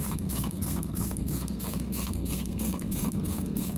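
Steady low electrical hum with a fast, even crackle of faint high ticks over it, typical of the homemade transformer-rectifier used for electrolytic cleaning of stainless steel.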